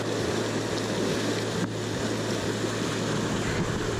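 Rushing whitewater of a mountain creek running high and fast, a steady rush of rapids.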